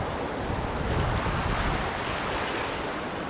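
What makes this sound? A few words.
ocean waves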